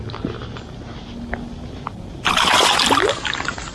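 Shallow water sloshing gently around a trout held by hand, then a burst of splashing about two and a half seconds in as the released fish kicks free and swims off, lively.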